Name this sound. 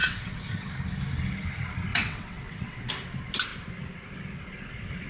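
spatula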